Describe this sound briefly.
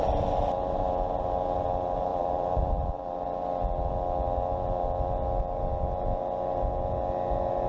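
Small two-stroke moped engine running at a steady cruising speed, with wind buffeting the microphone.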